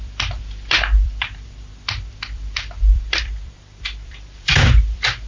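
A series of about ten sharp taps or knocks, irregularly spaced at roughly two a second, with one louder knock about three-quarters of the way through, over a faint low hum.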